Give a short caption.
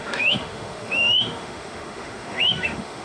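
African grey parrot giving three short upward-gliding whistles.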